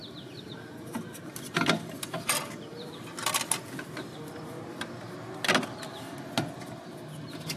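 Scattered sharp knocks and clicks, about five of them, as the larger 3-inch RV waste valve is forced up into position against its flange at an awkward angle, over a steady low background noise.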